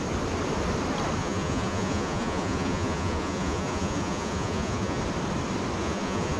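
River rushing over rocks: a steady, unbroken roar of water.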